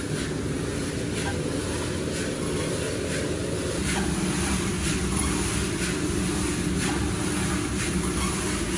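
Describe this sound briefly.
Rotating drum roaster running with a steady machine drone, chickpeas tumbling and rattling inside the turning drum.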